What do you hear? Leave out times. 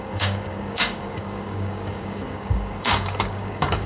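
Slide projector working.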